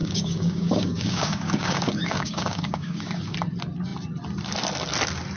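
A plastic bag of mixed bird seed crinkling as the seed is poured out, the grains pattering and clicking irregularly into a small clay dish.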